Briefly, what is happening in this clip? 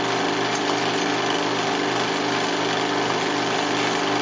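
16mm film projector running steadily, its mechanism giving an even, continuous mechanical chatter.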